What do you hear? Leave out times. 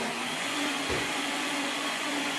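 Countertop blender running continuously, mixing chocolate cake batter; the motor's pitch wavers up and down as the batter churns.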